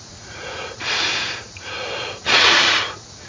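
A man blowing three short puffs of breath, the third the loudest.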